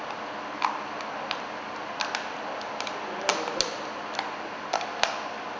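Light, irregular clicks and taps of a clear plastic cable-splice mold being handled and fitted over a cable joint, about ten in all, over a faint steady hiss.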